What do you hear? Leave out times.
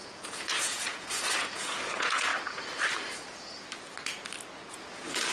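Newspaper pages being turned and handled, the thin newsprint crinkling and rustling in several irregular bursts.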